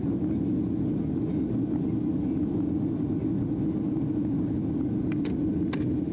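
Steady roar of a Boeing 737-800's CFM56 turbofan engines and rushing air, heard inside the cabin by the wing during the climb after takeoff. A few faint clicks come about five to five and a half seconds in.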